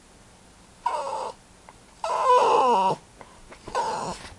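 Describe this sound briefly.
A small dog whining in four pitched cries.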